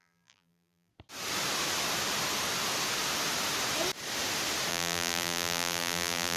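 Loud steady static hiss, like white noise in the audio track. It starts abruptly about a second in, drops out for an instant midway, and cuts off abruptly near the end.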